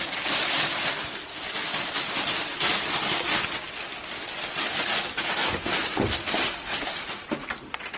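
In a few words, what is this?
plastic bag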